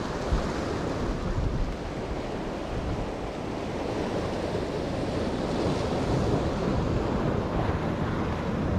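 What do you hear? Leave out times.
Sea waves washing, with gusting wind rumbling on the microphone.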